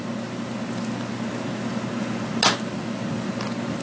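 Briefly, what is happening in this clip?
Wood fire in a wood-burning stove crackling.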